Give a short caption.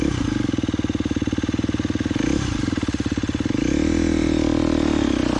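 Enduro dirt bike engine running close to the microphone, its revs rising and falling several times as the throttle is opened and closed.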